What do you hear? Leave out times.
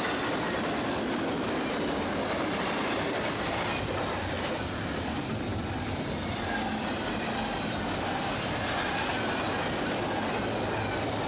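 CSX double-stack intermodal freight train's well cars rolling past at speed, with a steady loud rumble and clatter of steel wheels on the rails.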